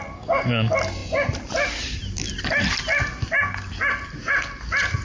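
A dog yapping over and over in short, quick, high barks, falling into an even run of about three a second in the second half.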